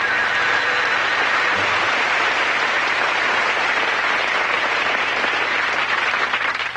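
Studio audience applauding. The applause dies away quickly about six and a half seconds in, leaving a few scattered claps.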